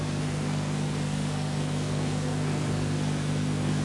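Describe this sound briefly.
Steady recording hiss with a low electrical hum underneath, the noise of an otherwise silent old film transfer's audio track.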